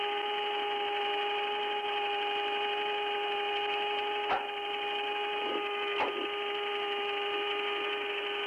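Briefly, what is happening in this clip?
Steady hum and hiss of the Apollo 10 lunar module's onboard voice recording on an open, silent intercom line. One mid-pitched tone with overtones holds unchanged throughout, broken by about seven sharp clicks at irregular moments.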